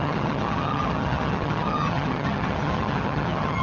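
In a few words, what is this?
goose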